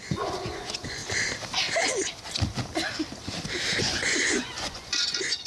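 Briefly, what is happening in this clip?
Children yelling and shrieking in short, shrill cries while they tussle on the grass, with scattered knocks and rustles from the scuffle.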